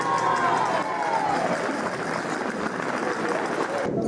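Audience applauding and cheering as a folk dance ends, with one long falling shout near the start.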